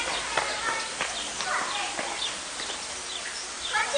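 Birds chirping in short, repeated calls, with a few sharp clicks among them.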